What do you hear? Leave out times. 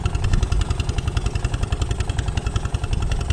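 Small wooden fishing boat's engine running steadily, a fast even chugging with no change in speed.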